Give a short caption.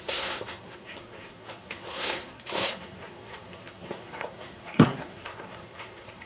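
Ramen noodles being slurped in short airy bursts.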